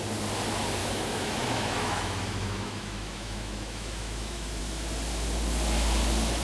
cars driving on wet suburban street with ambience.